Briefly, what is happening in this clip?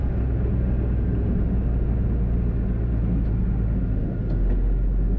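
Mercedes-Benz Unimog U1400's diesel engine running steadily under load as it drives with its front snowplow blade pushing snow, a constant low drone with a rushing noise over it.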